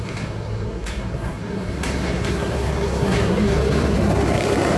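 A motor vehicle's engine running steadily, growing louder from about two seconds in.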